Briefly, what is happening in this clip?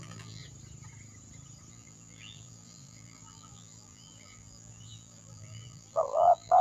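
Spotted dove cooing close by: runs of short, low coos, several notes to a run.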